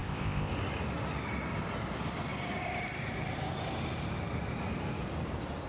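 Outdoor street background noise: a steady rush with a strong low rumble.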